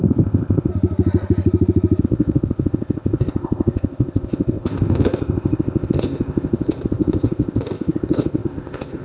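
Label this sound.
motorcycle engine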